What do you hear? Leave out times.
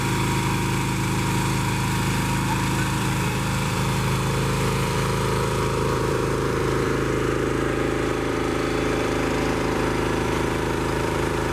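Small engine of a hydraulic power pack running steadily under load, driving a hydraulic roller screed through its hose.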